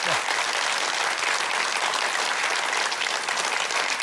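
Studio audience applauding, a dense, even clatter of many hands clapping throughout.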